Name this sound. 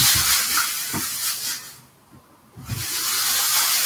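hiss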